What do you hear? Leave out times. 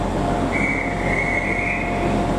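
Three-car Class 175 diesel multiple unit idling at the platform.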